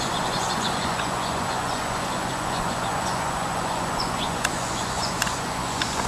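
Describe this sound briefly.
Outdoor ambience.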